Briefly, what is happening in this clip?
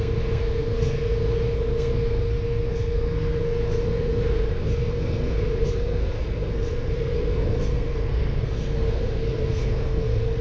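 Cabin noise inside a Citroën C6 2.7 V6 HDi diesel cruising at autobahn speed: a steady, heavy low rumble of road, tyre and wind noise, with a constant mid-pitched hum running through it.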